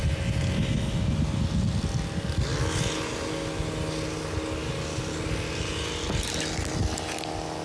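Wind buffeting the microphone, then a steady engine hum that sets in about two and a half seconds in and holds, with a few sharp clicks near the end.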